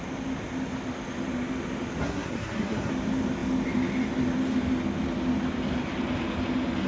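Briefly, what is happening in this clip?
Belgian electric multiple unit passing and pulling away, its traction motors giving a steady hum and its wheels rumbling on the rails. The sound grows louder.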